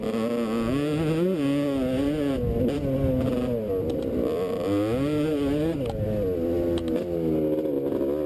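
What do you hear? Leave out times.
Off-road motorcycle engine revving up and down over and over as the throttle opens and closes along the trail.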